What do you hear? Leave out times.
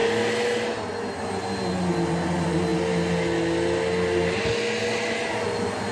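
Bissell PowerForce Helix bagless upright vacuum with its 8-amp motor running while it is pushed back and forth over carpet.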